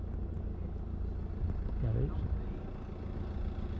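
Steady low rumble of street traffic, with a brief voice about two seconds in.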